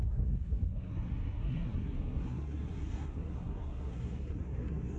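Wind blowing across the microphone over the wash of waves on open sea around a drifting fishing boat: a steady low rumble.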